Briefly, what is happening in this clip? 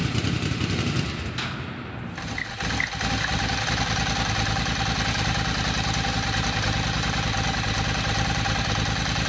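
Ducati Sport Classic air-cooled L-twin engine run on the stand.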